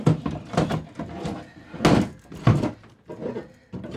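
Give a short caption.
Pry bar forcing the thin steel lid of a small biometric gun safe.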